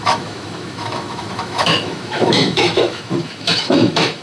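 Wood-carving chisel pushed by hand through wood, paring fine detail on a carved figure's face in short scraping cuts. One cut comes shortly in, then a faster run of about seven cuts from about two seconds in.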